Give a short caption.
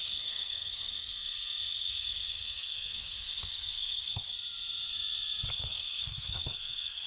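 Zipline trolley pulleys running along the steel cable: a steady high whir, with a fainter tone that slides slowly down in pitch.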